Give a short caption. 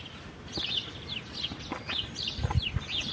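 Small birds chirping and twittering continuously, many short high chirps, with a few soft low thumps now and then.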